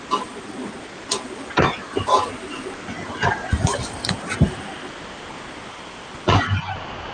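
Irregular knocks and clicks, handling or household noises over a call microphone, with a loud sharp knock about two seconds in and another near the end.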